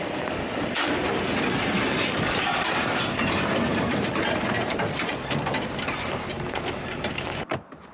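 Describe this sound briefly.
Chevrolet Silverado pickup towing a teardrop camper driving slowly over dry dirt and brush, its tyres crackling and popping over gravel and twigs along with the truck's running.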